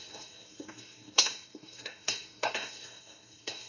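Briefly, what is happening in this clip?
A spoon stirring chunks of potato and bell pepper in mustard paste in a steel pot, scraping and clinking against the metal in irregular strokes over a faint sizzle from the hot pan.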